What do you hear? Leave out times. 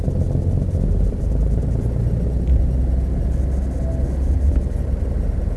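Sonex light aircraft's Jabiru 3300 six-cylinder engine running steadily, heard from inside the cockpit as an even low rumble.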